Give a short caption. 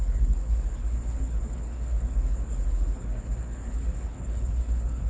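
Low, steady rumble of a night thunderstorm, with a thin, high, steady whine above it.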